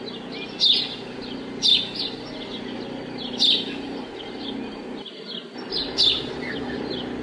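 Small birds chirping: bursts of short, high chirps every second or two over a steady low hum.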